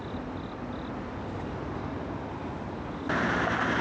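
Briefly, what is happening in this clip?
Road traffic on a multi-lane road.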